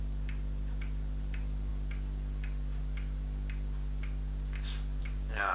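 A clock ticking steadily, about two ticks a second, over a constant low hum. Near the end a voice starts.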